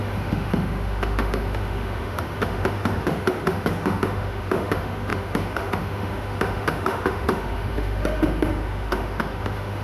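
Irregular light taps and clicks on a hard plastic chair seat, some in quick runs and others single, over a steady low hum.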